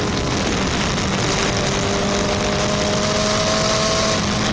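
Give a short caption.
Sport motorcycle engine heard from an onboard camera at racing speed, its pitch rising and falling slowly through the corners, under loud, steady wind and road noise.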